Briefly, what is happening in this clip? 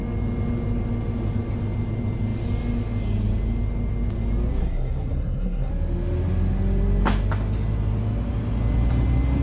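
Scania N230UD double-decker bus's five-cylinder diesel engine heard from the upper deck, its pitch climbing and dropping back several times as the bus accelerates and changes gear, with a thin steady high whine over it.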